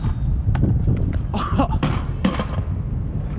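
Freestyle scooter rolling on asphalt with a low rumble, then a string of sharp clacks and knocks as the rider bails and the scooter clatters on the ground. The loudest knock comes about one and a half seconds in, with a short shout around the same moment.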